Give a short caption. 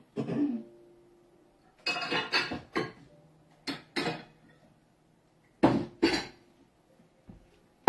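Kitchen dishes and utensils being handled and set down on a wooden countertop: a string of separate knocks and clinks, some with a brief ring after them, with quiet gaps between.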